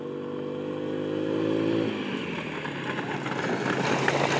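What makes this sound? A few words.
ATV engine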